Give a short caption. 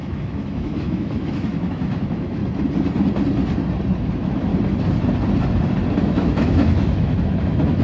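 Freight train cars rolling past.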